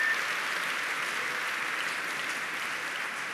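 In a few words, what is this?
applause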